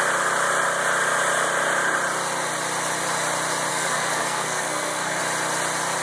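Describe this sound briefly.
Small lawnmower engine driving a homemade alternator generator under the load of a refrigerator and freezer.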